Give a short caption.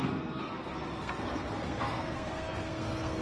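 Heavy mining machinery at work: an electric rope shovel loading rock into a giant dump truck. A steady mechanical drone with a held whining tone runs throughout, with short metallic squeals and a few clanks.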